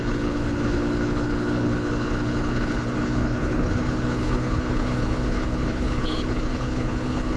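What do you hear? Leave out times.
Yamaha TT-R250's single-cylinder four-stroke engine running steadily at road cruising speed, heard from the rider's position with wind noise on the microphone.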